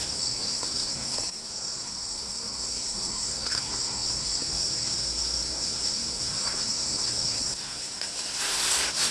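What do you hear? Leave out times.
Steady high-pitched chorus of insects, dipping briefly a few times.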